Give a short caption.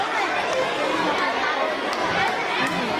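A large crowd of young children chattering all at once, many overlapping voices with no single speaker standing out, at a steady level.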